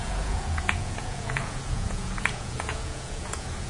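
A handful of light, irregularly spaced computer mouse clicks over a low steady hum.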